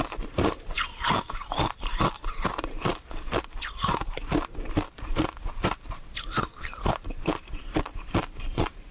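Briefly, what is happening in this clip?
Thin sheets of ice bitten and chewed close to a clip-on microphone: a dense, unbroken run of crisp crunches and cracks, with some scraping of ice shards on the tray as pieces are picked up.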